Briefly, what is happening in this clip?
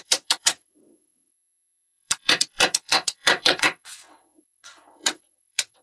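Small metal magnetic balls snapping together with sharp clicks as rows of balls are pressed onto a slab of them.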